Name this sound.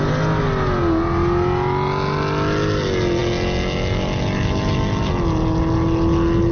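car engine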